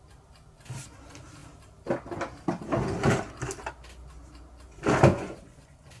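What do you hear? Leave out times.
Handling sounds from a small metal butane lighter canister being turned in the fingers.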